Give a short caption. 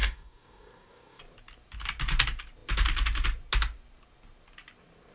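Typing on a computer keyboard in bursts as terminal commands are entered: a single sharp keystroke.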